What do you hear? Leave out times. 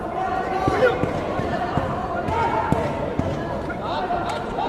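Voices in a large sports hall, with scattered thuds from the action on the taekwondo mats.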